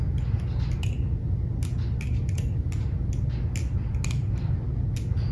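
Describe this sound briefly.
Hazetac Devil balisong with titanium handles on bushings being flipped: irregular metallic clicks and clacks as the handles swing around the blade and knock together, over a steady low hum.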